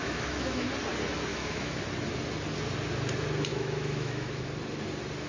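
A steady low mechanical hum of a running motor, over street noise, with two light clicks a little past the middle.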